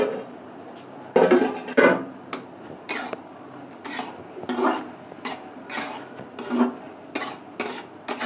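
Spatula scraping and tossing egg, chicken and vegetables around a wok while stir-frying. The strokes come about twice a second, with the loudest pair about one and a half seconds in.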